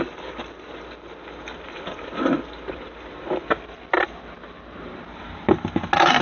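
A plastic feeder tub of dubia roaches being handled: scattered scrapes, rustles and taps on the plastic, with a louder cluster of knocks and rattling near the end.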